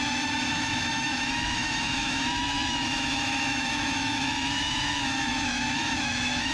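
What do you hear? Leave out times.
GEPRC CineLog35 cinewhoop drone's brushless motors and ducted propellers running in flight, heard from the camera mounted on it: a loud, steady whine that wavers slightly in pitch.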